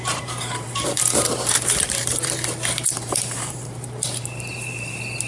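Hands handling small plastic toys and a crinkly packet: a run of sharp clicks and rustles over a steady low hum, followed by a thin steady high tone for the last second or so.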